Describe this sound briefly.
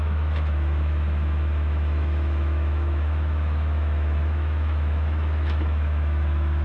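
Excavator's diesel engine running steadily under load while digging, a constant low drone with a wavering higher tone over it, and a few sharp knocks scattered through.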